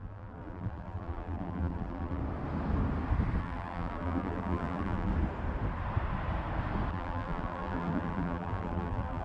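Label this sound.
road traffic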